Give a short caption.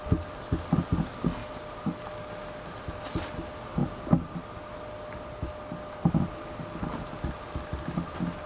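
Soft, irregular low thumps and bumps on the camera's microphone over a faint steady hum.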